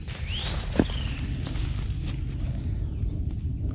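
Rustling of dead leaves and feathers as a shot wild turkey is handled on the forest floor. About half a second in, a faint bird call sounds, a high slurred whistle rising and then falling, and a single sharp click comes about a second in.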